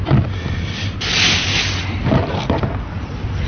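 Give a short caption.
A filleting knife and hands working an Australian salmon fillet on a plastic cooler lid. A few knocks and taps.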